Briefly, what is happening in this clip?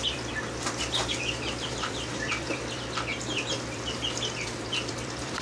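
Goldfish gulping food at the water surface.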